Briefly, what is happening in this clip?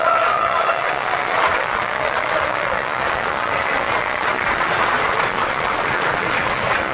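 A crowd in a large hall applauding, with many voices talking and calling out over the clapping.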